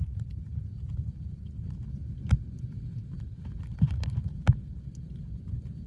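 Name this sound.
underwater ambience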